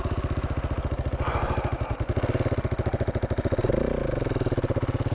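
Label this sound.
motorcycle engine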